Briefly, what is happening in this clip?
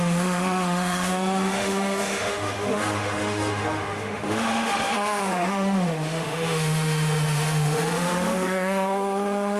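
Competition car engines revving hard on a hillclimb, the pitch climbing through the gears and dropping off for corners again and again. A Peugeot 208 rally car comes first.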